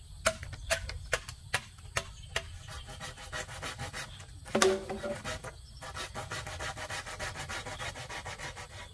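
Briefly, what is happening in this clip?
Wood being worked by hand.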